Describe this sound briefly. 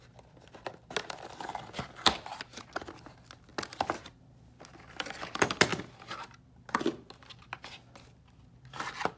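Hands unboxing a small cardboard retail box and its clear plastic tray: irregular rustling, tearing and crinkling of cardboard and plastic packaging, with sharp little clicks and scrapes.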